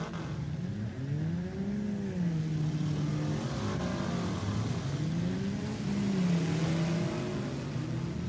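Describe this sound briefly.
Engines of several four-cylinder demolition derby cars revving over one another, their pitches rising and falling.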